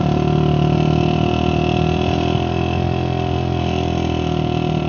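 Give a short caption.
A vehicle engine runs steadily while driving.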